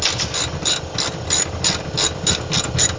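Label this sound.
ratchet wrench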